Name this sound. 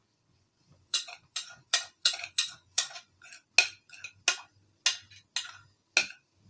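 spoon scraping bowl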